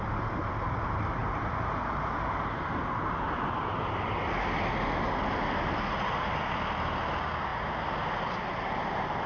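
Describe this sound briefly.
Jet engines of a Boeing 747-8F freighter (four GEnx engines) running as it rolls and taxis after landing.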